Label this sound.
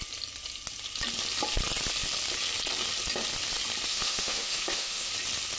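frying onions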